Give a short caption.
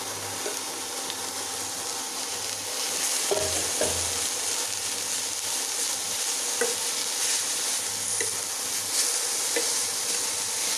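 Grated carrot sizzling in hot oil in a steel pan as it is stirred and sautéed with a slotted steel spatula, with scattered light scrapes and clicks of the spatula against the pan.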